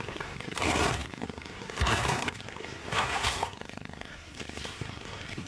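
Hands squeezing and dropping wet, gritty mud in a plastic tub: a steady wet crackle with three louder squelching splashes about a half, one and a half and three seconds in.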